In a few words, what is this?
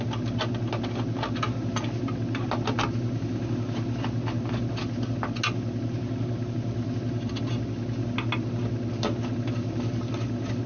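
handling clicks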